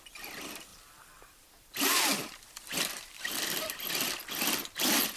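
A Formula Offroad buggy's engine revving hard in repeated bursts, about one a second, starting about one and a half seconds in after a quieter stretch.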